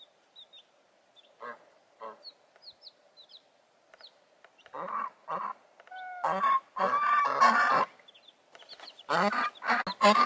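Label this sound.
goose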